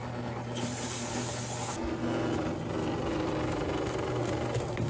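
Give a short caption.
Portable cement mixer running, its drum turning with wet type S mortar inside.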